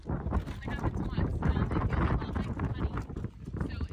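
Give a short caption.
People talking outdoors, the voice partly drowned by wind rumbling on the microphone.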